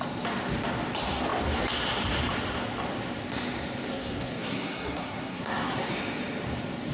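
Table tennis ball clicking off the bats and table in a rally: a quick run of sharp ticks, then a few scattered ones.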